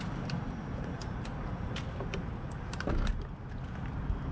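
A steady low rumble with scattered light clicks, and one short, dull thump about three seconds in that is the loudest sound.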